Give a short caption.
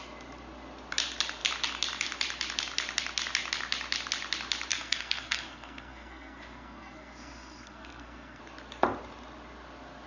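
Aerosol spray-paint can being shaken hard.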